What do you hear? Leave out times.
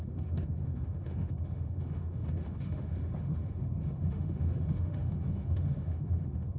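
Inside a car's cabin on a rough dirt road: a steady low rumble of engine and tyres with small rattles and knocks.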